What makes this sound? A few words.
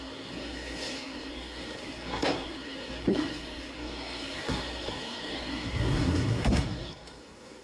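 hair clippers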